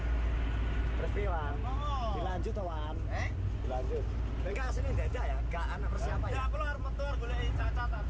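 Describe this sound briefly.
Steady low rumble of engine and road noise inside a car's cabin at highway speed, with bursts of talk at several points.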